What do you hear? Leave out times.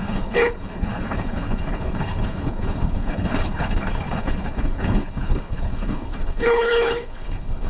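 Hino RK8 260 bus under way, its engine and road noise heard steadily inside the cabin. A horn sounds in short blasts.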